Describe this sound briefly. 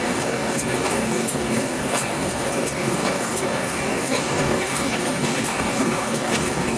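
Small metal-turning lathe running while cutting a steel bar.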